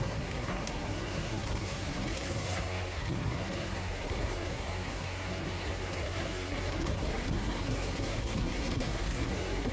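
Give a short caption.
Hitachi mini excavator's diesel engine running steadily under hydraulic load while its bucket digs and scrapes through mud, stones and dead brush in a drain. Twigs crack and the bucket knocks against stone now and then.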